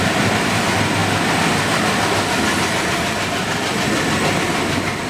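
Broad-gauge passenger train running through a rock-cut tunnel, heard from the carriage door: a steady rumble and rattle of wheels on the rails, coming out into the open near the end.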